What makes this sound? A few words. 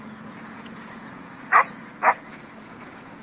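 dog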